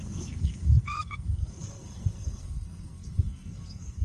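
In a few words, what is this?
jacana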